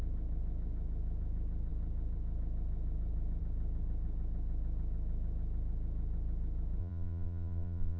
Taxi Bucharest
driving in cab, Bucharest 11-2011